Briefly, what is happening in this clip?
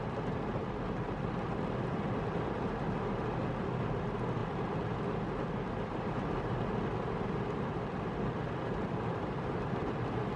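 Heavy rain pouring onto a car's roof and windshield, heard from inside the car as a steady, even rush of rain.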